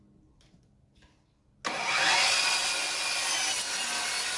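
Handheld electric circular saw starting up suddenly about two seconds in and cutting through a wooden drawer panel, its motor whine running loud and steady under the noise of the blade in the board.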